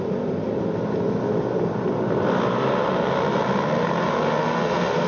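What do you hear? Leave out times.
Several sport quad bike (ATV) engines racing on the track, revving hard and easing off, their pitch rising and falling as they pass.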